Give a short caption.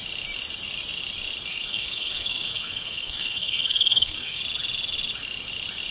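Night insect chorus.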